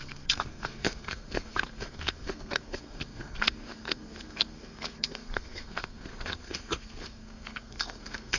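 Close-miked chewing and crunching of boneless fried chicken with sliced onion: a steady run of small sharp crunches and mouth clicks, several a second.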